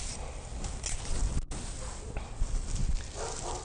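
Hand pruning shears snipping through spearmint stems: two sharp snips about a second apart, with leaves and stems rustling as the cut bunch is pulled free.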